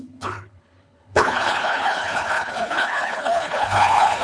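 A man's short vocal sound, then after a brief gap a sudden wash of crowd noise, many voices with clapping, that starts about one and a half seconds in and keeps on.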